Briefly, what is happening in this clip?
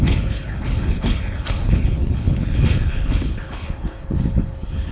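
Cargo straps and gear being handled beside a loaded flatbed trailer: scattered clicks, knocks and creaks over a steady low rumble.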